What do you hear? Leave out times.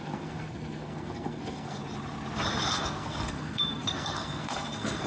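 Natural-gas automated side-loader garbage trucks at work: the engine and hydraulics run steadily while the side arm lifts and tips carts. Carts bang against the hopper and arm many times, with sharp bangs and bursts of noise throughout.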